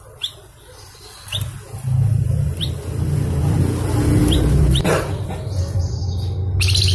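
Caged flamboyan songbird giving short, sharp single chirps every second or so, then a rough, buzzy rattling call about six and a half seconds in, the loudest sound. A low hum runs underneath from about one and a half seconds in.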